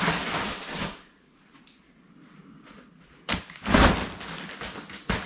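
Plastic wrap rustling and crinkling as it is pulled back off a new mattress, with a short sharp knock a little after halfway, followed by more rustling.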